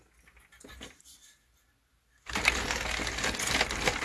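3D-printed dual-cone pulse motor, its cone rotors spun up fast by hand, running with a dense rapid clatter that cuts in suddenly about two and a half seconds in; before that only a few faint clicks.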